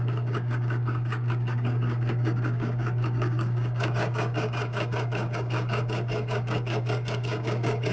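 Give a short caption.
A small workshop power tool running steadily with a low hum and a fast rasping texture as it works a part.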